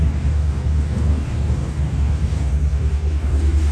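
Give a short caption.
Heavy low wind rumble on the microphone over the steady drone of a boat's engine and wash of water, filmed from a moving boat.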